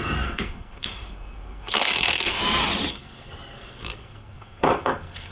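Cordless DeWalt impact wrench hammering on the KLR 650's alternator rotor retaining bolt, undoing it. A short buzz comes first, then about a second of loud hammering. A single knock follows near the end.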